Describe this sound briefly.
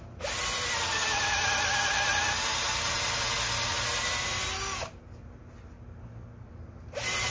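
Bosch 18-volt cordless drill boring into a wet spruce post with a well-worn bit.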